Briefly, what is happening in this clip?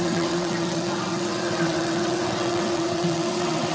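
Wet/dry shop vacuum running steadily with a constant motor whine, its hose sucking dirt and debris off a van's bare metal floor.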